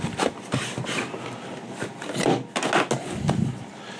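Handling noise: a few light clicks and knocks as a cardboard VHS box is worked out of its plastic protective case, with one sharper knock about two and a half seconds in.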